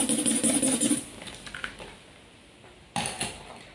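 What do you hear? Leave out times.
Felt-tip marker scribbling on paper in rapid back-and-forth strokes, colouring in a drawing.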